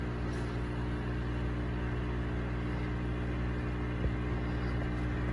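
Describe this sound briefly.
Steady hum of an aquarium air pump under a steady hiss of bubbles rising from the airstones, with a couple of faint ticks.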